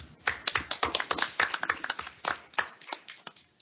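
Brief applause from a small group of people, each clap distinct, thinning out and dying away near the end.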